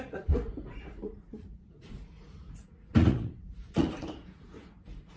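Two dull thumps about a second apart near the middle, after a laugh tails off, with a fainter knock before them.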